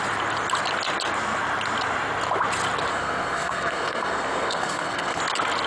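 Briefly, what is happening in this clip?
Koi smacking and slurping at the water surface as they bite at a floating food ball.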